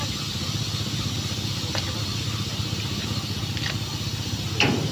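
Railway tank wagons rolling slowly during shunting: a steady low rumble with a few sharp clanks of wheels and running gear, the loudest near the end.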